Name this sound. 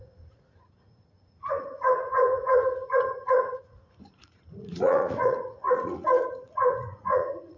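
dog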